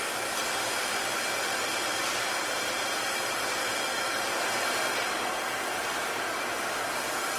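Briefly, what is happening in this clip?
Glass-flattening kiln running with a steady, even rushing noise of its fire, with no distinct knocks or scrapes standing out.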